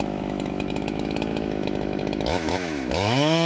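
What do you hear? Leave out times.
Husqvarna 395 clone chainsaw, a two-stroke, idling.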